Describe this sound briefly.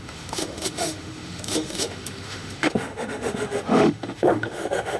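Hand tools scratching and scraping on pine boards during marking out. There is a run of short scrapes and clicks.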